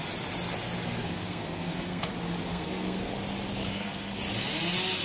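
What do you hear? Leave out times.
Construction machinery engine running steadily during a concrete pour, a constant low hum.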